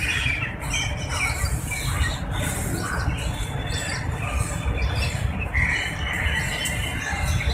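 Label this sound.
bird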